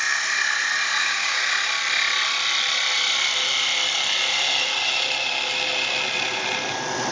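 Bowl gouge cutting into the inside of a small wooden bowl spinning on a lathe: a steady shearing noise as shavings are taken off, which stops near the end.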